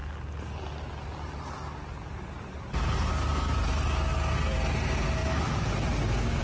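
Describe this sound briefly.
Outdoor city street ambience: a steady low rumble of traffic and air on the microphone.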